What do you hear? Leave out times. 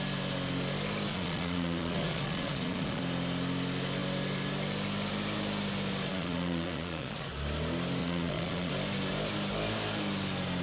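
Scooter engine running while a carbon-cleaning liquid is fed into it by syringe, its speed rising and falling unevenly.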